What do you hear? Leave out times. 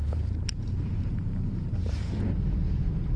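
Fishing boat's engine running steadily with wind on the microphone.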